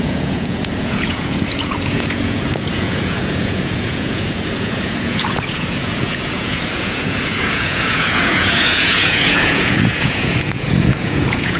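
Floodwater swirling and gurgling at a clogged roadside culvert inlet, with splashing as a gloved hand pulls trash out of the water; the splashing swells louder about eight to ten seconds in.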